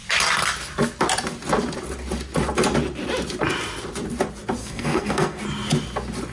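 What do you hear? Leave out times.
Irregular plastic clicks, knocks and rustles as hands unhook the tabs of a refrigerator's plastic condenser fan shroud and handle the fan motor.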